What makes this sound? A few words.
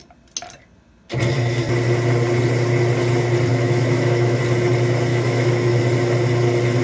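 boring bar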